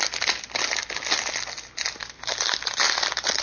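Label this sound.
candy wrapper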